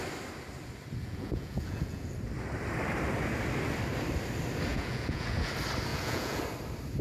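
Small ocean waves breaking and washing up a sand beach: a hiss of surf that swells about two seconds in and fades near the end. Wind buffets the microphone with a gusty low rumble.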